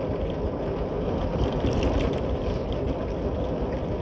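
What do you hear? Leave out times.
Motorcycle on the move: the engine running under a steady rush of wind and tyre noise, with small scattered clicks and rattles.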